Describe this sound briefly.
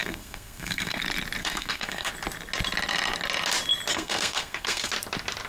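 Shelled peanuts poured from a small metal cup into a turned wooden acorn-shaped cup.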